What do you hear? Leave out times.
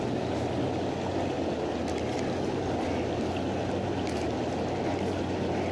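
Steady rush of flowing stream water, with a few faint clicks.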